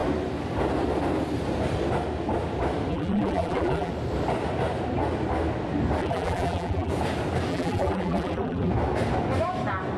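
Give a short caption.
A Keihan 8000 series electric train running into a station on curved track, with a steady high whine over the running noise.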